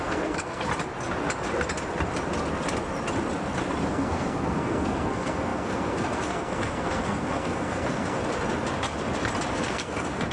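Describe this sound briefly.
Miniature railway train running on 20-inch gauge track, heard from an open-sided carriage: a steady rumble of wheels on rail with irregular sharp clicks from the rail joints.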